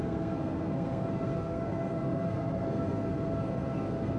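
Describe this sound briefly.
Helicopter cabin noise heard from inside: the steady noise of engine and rotors, with a constant whine running through it.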